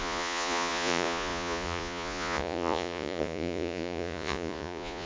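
Steady wash of wind and water noise, with a few faint clicks and knocks.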